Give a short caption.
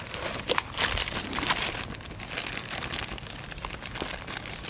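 Clear plastic bag wrapped around a toy tractor crinkling and rustling as it is handled.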